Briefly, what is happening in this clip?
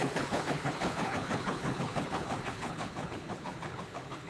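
Steam locomotive hauling a train past at speed: a rapid, even beat of exhaust and wheels on the rails.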